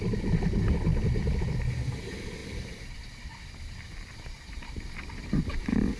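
Muffled underwater noise heard through a submerged camera's housing: a low rumble, loudest for the first three seconds, then quieter, with two short low thumps near the end.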